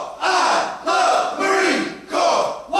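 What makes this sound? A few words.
crowd shouting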